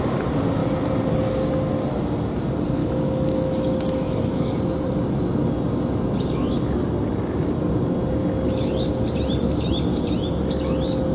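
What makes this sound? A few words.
bird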